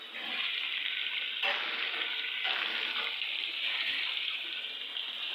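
Chicken frying in hot oil in a wok, sizzling steadily, with two sharp clicks about one and a half and two and a half seconds in.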